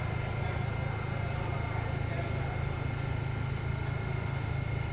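New York subway train standing at the platform: a steady low hum with a faint, steady high-pitched tone above it.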